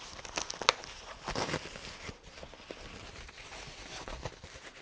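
Packing wrap rustling and crinkling as a small wrapped part is handled and unwrapped by hand, with a few sharp clicks and taps.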